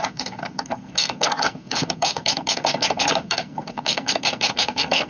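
Ratchet wrench with a 10 mm socket clicking rapidly in short runs, several clicks a second, as it backs out an upper shroud bolt.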